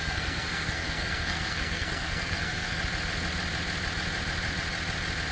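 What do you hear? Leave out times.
Pickup truck's engine idling steadily while it charges a dead machine's batteries through jumper cables.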